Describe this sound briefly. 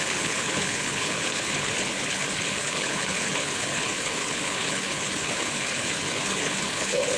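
Chicken pieces cooking in a thick tomato and spice mixture in a pot, sizzling steadily.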